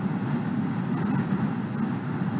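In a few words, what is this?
background noise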